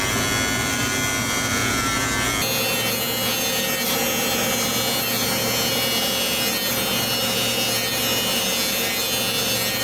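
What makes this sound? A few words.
hair clippers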